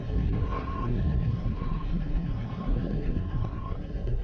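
A vehicle's reversing alarm beeping about once a second, over a low engine rumble.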